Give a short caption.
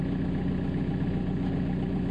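Bobcat E26 mini excavator's diesel engine running while it digs.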